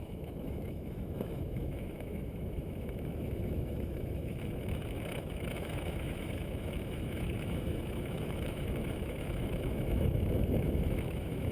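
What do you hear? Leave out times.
Wind buffeting a body-worn camera's microphone during a downhill ski run, with the hiss of skis sliding on groomed snow.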